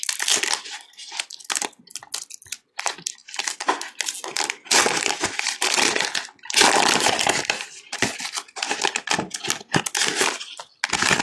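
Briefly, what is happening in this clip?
Crinkling and tearing of a foil trading-card pack wrapper and a black plastic bag, in irregular crackling bursts with brief pauses between them.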